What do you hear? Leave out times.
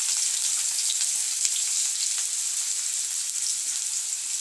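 Chopped onion sizzling in hot oil in a kadai, just tipped in.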